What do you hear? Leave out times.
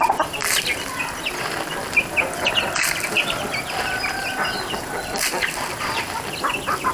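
Chickens, a hen with her chicks and young birds, feeding on grain scattered on concrete: scattered clucks and high chick peeps, with sharp clicks of beaks pecking at the ground.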